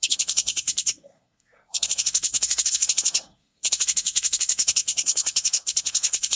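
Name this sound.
sparrow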